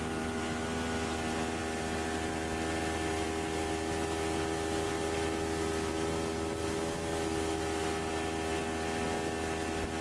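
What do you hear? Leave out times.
A boat's engine running at a steady, even speed.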